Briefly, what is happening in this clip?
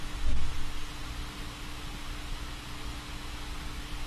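Empty-room tone: a steady hiss and a faint steady hum.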